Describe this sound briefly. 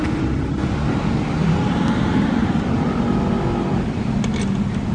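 Steady low rumble of street traffic passing.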